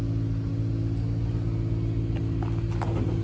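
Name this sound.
cat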